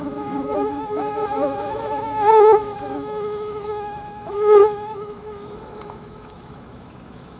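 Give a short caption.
A mosquito caught in a spider web buzzing its wings in repeated spells as it struggles to get free: a thin, high buzz with several overtones that swells, breaks off and starts again.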